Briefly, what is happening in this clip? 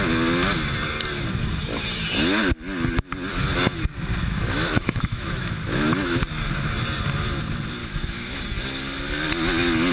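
Motocross bike engine heard from a camera mounted on the bike, revving up in rising sweeps again and again as it accelerates, dropping back between them, with a few brief cuts in the sound.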